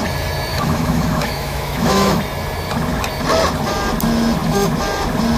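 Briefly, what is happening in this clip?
Prusa-based RepRap 3D printer printing, faint. Its stepper motors give short whining tones that jump in pitch from one print-head move to the next.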